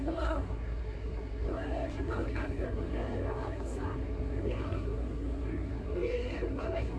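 Double-decker bus interior: a steady low engine drone heard from inside the cabin as the bus moves slowly in traffic, with passengers talking over it.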